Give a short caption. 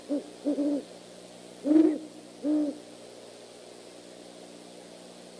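Great horned owl hooting.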